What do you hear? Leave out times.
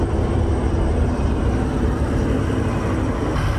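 Truck's diesel engine running steadily under load while climbing a hill road, heard inside the cab along with road and wind noise.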